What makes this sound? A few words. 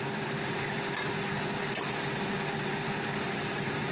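cooking pan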